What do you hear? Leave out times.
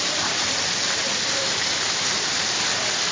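Waterfall pouring down a rock face and splashing onto the rocks below: a steady, even rush of falling water.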